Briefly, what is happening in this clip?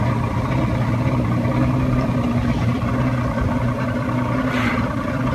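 Motorboat engine running steadily at low speed while coming in to dock, a steady low drone.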